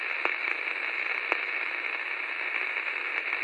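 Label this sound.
static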